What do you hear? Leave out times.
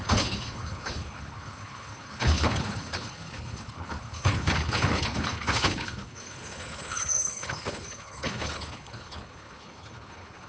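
Autocar Xpeditor refuse truck with a Curotto-Can carry can working carts: the engine runs under repeated knocks and bangs as carts are lifted and tipped.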